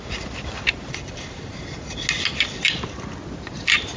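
Fingers handling a small die-cast toy truck close to the microphone: a soft rub at the start, then a scattered handful of small, sharp clicks of plastic and metal parts.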